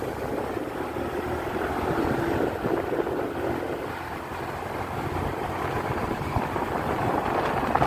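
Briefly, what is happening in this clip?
Wind buffeting the microphone on a moving motorbike, over engine and street-traffic noise.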